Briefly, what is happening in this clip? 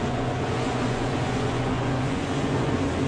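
Outboard motor on an aluminium boat running at speed, with water rushing along the hull.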